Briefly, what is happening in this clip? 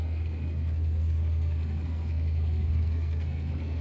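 The KMP Siginjai ferry's engines droning.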